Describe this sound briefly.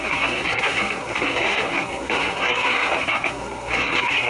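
Aluminium foil crinkling and crackling in uneven bursts as hands press and crimp it around the rim of a steel pot, over a steady low hum.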